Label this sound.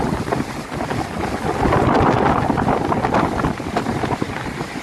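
wind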